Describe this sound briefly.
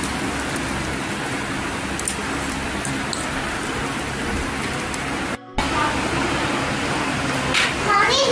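Metal fork stirring mashed boiled egg and mayonnaise in a glass bowl, with a few sharp clinks of the fork against the glass over a steady background hiss.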